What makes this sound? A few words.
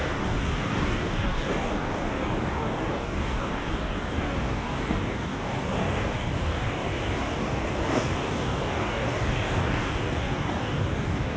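ocean waves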